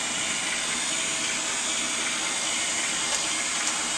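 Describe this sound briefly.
Kodak all-in-one printer's flatbed scanner running a preview scan.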